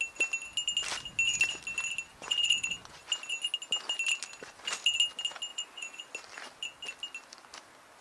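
Footsteps crunching over loose stones, with a small bell jingling in time with the steps. Both stop near the end.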